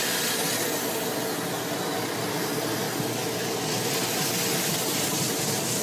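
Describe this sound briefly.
Automatic car wash working over a car, heard from inside it.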